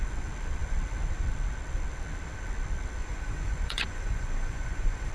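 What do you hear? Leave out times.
Computer mouse clicks over a steady low rumble and hum.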